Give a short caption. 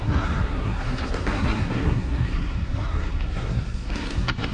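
Wind buffeting a helmet-mounted action camera's microphone over the steady rumble and rattle of a mountain bike rolling down a dirt trail.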